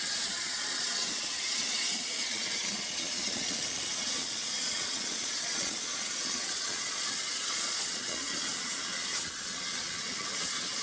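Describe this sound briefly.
Saddle-tank steam locomotive, an Austerity 0-6-0ST, pulling away with its train. A steady loud hiss of steam runs throughout.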